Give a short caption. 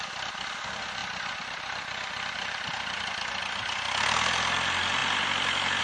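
Shibaura tractor engine running at steady speed while it pulls and powers a boom sprayer.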